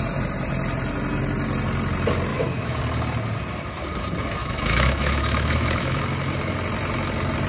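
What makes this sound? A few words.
backhoe loader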